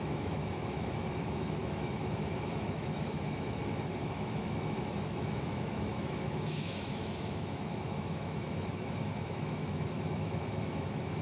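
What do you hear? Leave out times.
Train running steadily, heard from the driver's cab: a constant rumble of wheels and running gear.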